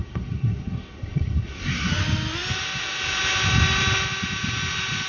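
Cordless drill spinning up with a quick rising whine about one and a half seconds in, then running at a steady pitch for about four seconds as it backs screws out of a wooden end board, and stopping abruptly.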